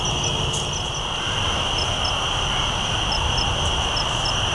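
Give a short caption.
Night insect chorus.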